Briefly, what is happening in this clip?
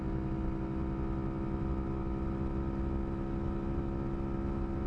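Honda Monkey's single-cylinder four-stroke engine running at a steady, high speed under way, with wind rush over the microphone.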